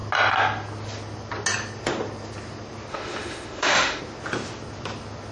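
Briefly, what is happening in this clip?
Reloading gear being handled on a bench: a series of sharp clinks and knocks.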